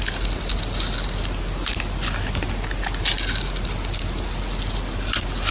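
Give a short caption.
Utility knife blade cutting and scraping a bar of soap: faint, crunchy scrapes and scattered sharp clicks as the gritty coated crust is pared off and curls of soap are shaved away.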